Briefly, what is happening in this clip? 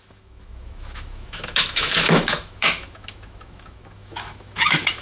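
Electrolux Intensity upright vacuum cleaner running.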